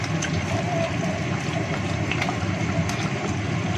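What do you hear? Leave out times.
Chicken wings deep-frying in a small pot of hot oil.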